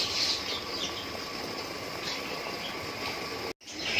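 Jaggery-and-water syrup at a rolling boil in an open steel pot, a steady bubbling hiss. It cuts out briefly just before the end.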